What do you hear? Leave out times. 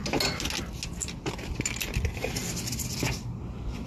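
Light clicks and clinks of an ABS wheel-speed sensor's wiring harness and plastic clips being handled and pulled free.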